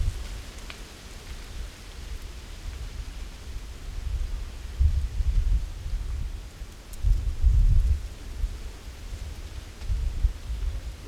Soundscapes > Urban
250830 11h59 Gergueil Bells from West
Subject : Recording the church bells Date YMD : 2025 August 30 Around 11h59 Location : Gergueil 21410 Bourgogne-Franche-Comté Côte-d'Or France. Sennheiser MKE600 with stock windcover. P48, no filter. A manfroto monopod was used. Weather : A little windy more than the wind-cover could handle. Processing : Trimmed and normalised in Audacity. Notes : I had my back to the south trying to use my body as a windshield. My grandmother on her death-bed, a bit confused wanted me to record the bells facing to the east as the bells "project to the est". I obliged so headed west, to record to the east.
Cote-dor, country-side, Tascam, mke600, France, FR-AV2, Hypercardioid, bell, rural, ring, 21410, Gergueil, mke-600, church, field-recording, ambience, shotgun-mic, Bells